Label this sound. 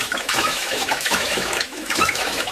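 water tap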